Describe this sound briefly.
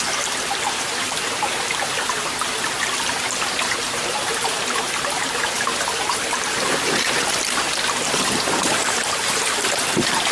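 Small mountain stream trickling and running over rocks in a steady hiss.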